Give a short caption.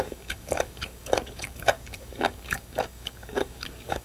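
Close-miked chewing of raw spoon worm.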